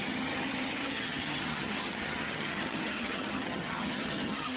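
Vintage 250 cc two-stroke motocross bikes racing, their engines revving up and down through a turn.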